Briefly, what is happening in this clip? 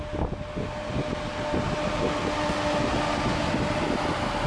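Class 170 Turbostar diesel multiple unit passing close by: a rumble of engines and wheels on the rails.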